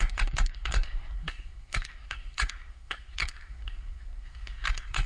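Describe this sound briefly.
Paintball markers firing.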